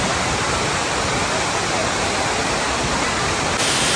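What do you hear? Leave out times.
Kapuzbaşı waterfall's falling water making a steady, even rush of noise.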